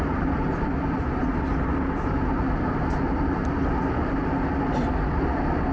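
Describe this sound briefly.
Steady cabin noise of an Airbus A321 airliner in cruise flight: an even rush of jet engines and airflow with a low drone, unchanging throughout.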